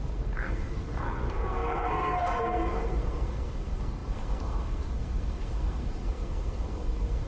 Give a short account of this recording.
En Forêt de Mormal, arrivé un peu tard pour avoir également le cri des chouettes en proximité, ce brame du cerf nous est offert avec le son du clocher en lointain. Sonosax SXM2D2 DPA 4021 dans Albert ORTF sur iPhone